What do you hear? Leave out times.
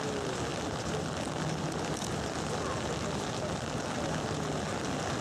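Steady rushing outdoor background noise with a faint low hum underneath.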